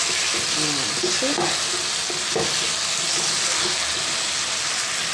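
Diced pumpkin and potato, with onion and leek, sizzling in olive oil in a stainless-steel saucepan over medium-high heat as they are stirred with a wooden spoon. Two sharp knocks come about a second apart, a little under one and a half seconds in.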